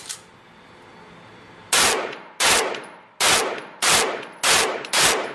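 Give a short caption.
Semi-automatic pistol firing in an indoor range.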